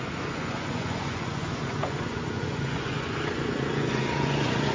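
A motor vehicle's engine running steadily, growing louder about three and a half seconds in.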